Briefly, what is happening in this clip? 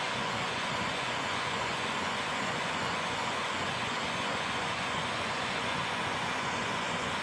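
Handheld gas torch burning with a steady hiss as it preheats the aluminum seat-tube joint of a bike frame before welding.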